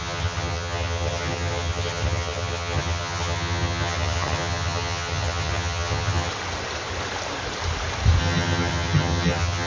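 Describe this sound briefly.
Steady rushing of flowing stream water.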